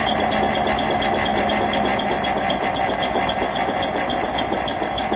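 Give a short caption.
Model Corliss steam engine running, its valve gear and exhaust beating out a rapid, even rhythm.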